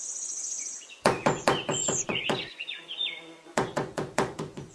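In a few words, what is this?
wooden sticks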